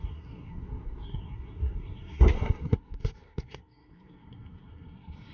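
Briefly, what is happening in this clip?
Songbirds chirping and calling over a steady low rumble.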